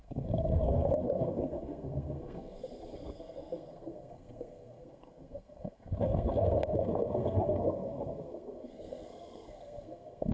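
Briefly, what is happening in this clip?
Scuba diver breathing through a regulator.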